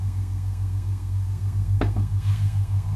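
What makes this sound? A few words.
hum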